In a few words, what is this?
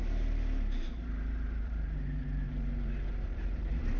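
bus engine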